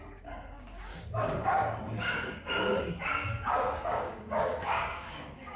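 A dog vocalizing in a run of short pitched calls, about two a second, starting a little over a second in.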